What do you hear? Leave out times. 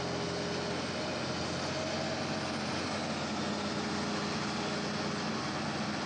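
Hitachi Zaxis 350 LCH excavator's diesel engine running steadily under working load as the machine digs and pushes earth with its bucket. The engine note shifts in pitch a few times.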